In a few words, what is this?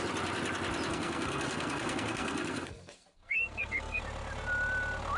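toy motor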